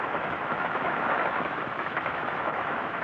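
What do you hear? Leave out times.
Steam-hauled express train running at speed, its wheels on the rails making a steady, even noise with no distinct beat, on an old film soundtrack that cuts off the high end.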